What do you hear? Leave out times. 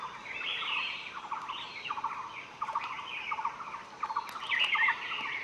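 Wild forest birds chirping and calling, several at once.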